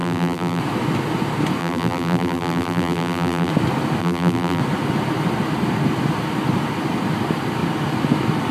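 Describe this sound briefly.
Steady road noise inside the cab of a Ford F-250 pickup driving at highway speed.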